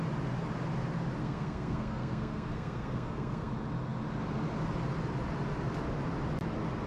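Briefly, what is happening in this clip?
Steady drone of a ship's machinery at anchor: a constant low hum under an even rush of noise.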